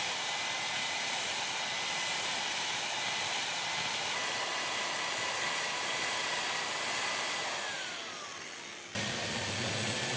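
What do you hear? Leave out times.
Chainsaw cutting into a wooden log, running steadily with a high whine and a hiss of chips.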